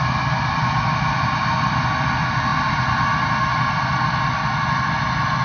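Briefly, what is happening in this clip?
Tractor running steadily while planting soybeans, a low engine drone with a steady whine over it.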